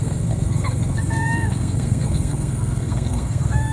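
A baby macaque's short, squeaky calls, each rising then falling in pitch, in two small groups about a second in and near the end. A steady low rumble runs underneath.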